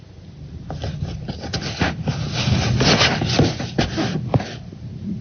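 A plastic DVD case being handled and turned over in the hand: a few seconds of scraping and rustling, with a sharp click about three and a half seconds in and a smaller one about a second later.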